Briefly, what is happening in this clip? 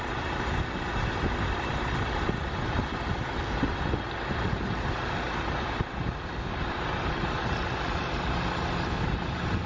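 Piston engine of a light single-engine tow plane running at full power as it takes off towing a glider.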